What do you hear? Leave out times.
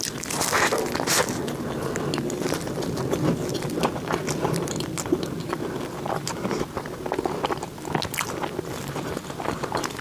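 Close-up eating sounds: bites into a crisp, flaky pastry with repeated crunching and chewing, in irregular short crackles.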